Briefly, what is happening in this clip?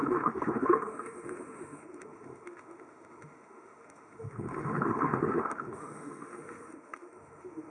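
A scuba diver breathing through a regulator, heard underwater.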